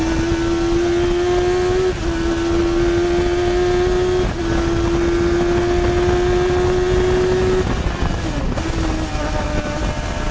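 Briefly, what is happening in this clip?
Motorcycle-engined single-seater racing car heard onboard at speed.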